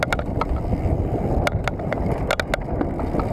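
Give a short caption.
Mountain bike ridden over dirt singletrack, heard from a camera mounted on its handlebars: steady tyre noise with the frame and parts rattling.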